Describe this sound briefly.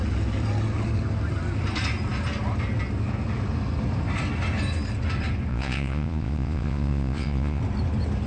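A vehicle engine idling nearby, a steady low rumble, with scattered clicks and knocks over it.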